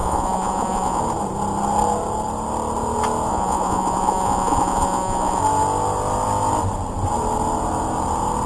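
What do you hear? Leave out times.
Race car engine at full throttle, heard from inside the stripped cabin, its pitch climbing steadily as it pulls through a gear.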